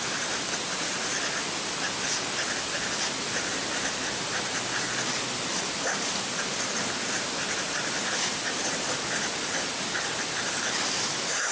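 Parker Sonnet fountain pen nib scratching faintly and irregularly across paper as words are written. There is a small tick about halfway through and a louder, longer scratch near the end.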